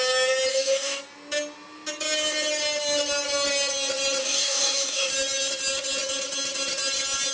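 Black & Decker RT18KA corded rotary tool running at high speed, its small cutting disc grinding against the thin steel wall of a tin can: a steady high whine over a harsh hiss. The sound cuts out briefly about one and a half seconds in, then resumes.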